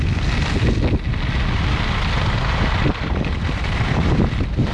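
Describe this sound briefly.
Wind buffeting the microphone of a camera carried downhill on skis, a heavy steady rumble, with the hiss and scrape of skis on groomed snow swelling and fading with each turn.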